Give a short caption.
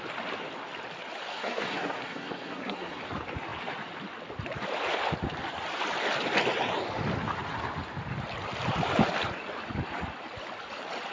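Sea waves washing over rocks in uneven surges, with wind buffeting the microphone.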